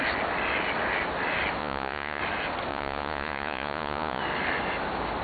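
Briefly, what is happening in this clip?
Birds calling, a run of short repeated calls over steady background hiss.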